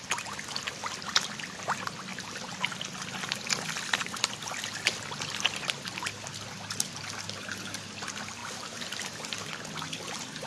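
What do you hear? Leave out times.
Many fish thrashing and slurping at the pond surface while they feed.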